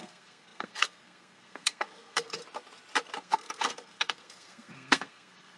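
Irregular clicks, taps and light knocks of a small metal power supply module and wire leads being handled and fitted back into an open laser projector's metal case, with one louder knock about four and a half seconds in.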